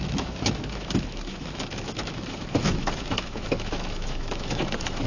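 Rain mixed with hail drumming on a car's windshield and roof, heard from inside the car: a steady hiss dotted with many sharp ticks, over a low rumble.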